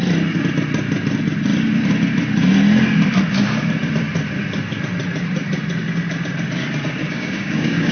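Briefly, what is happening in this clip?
Trials motorcycle engine running at low revs as it is ridden slowly, with a few short throttle blips.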